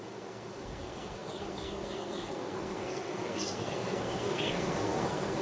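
Colony of Italian honey bees buzzing on an open brood frame: a steady low hum that grows gradually louder.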